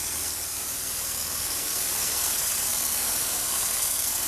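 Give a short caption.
A small engine running steadily, with a low hum and a strong steady hiss over it.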